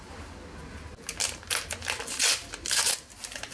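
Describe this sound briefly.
Small paper sachets of baking powder and cocoa being opened and handled.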